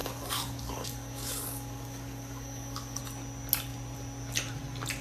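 A person chewing a mouthful of fried chicken close to the microphone: faint soft crunches and wet mouth clicks, irregularly spaced, over a low steady electrical hum.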